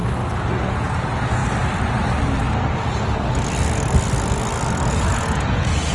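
Steady road and wind noise while riding a road bike: a low rumble, with a higher hiss joining about halfway through.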